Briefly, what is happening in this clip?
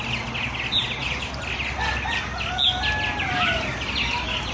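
Many small birds chirping together in a rapid, continuous chorus.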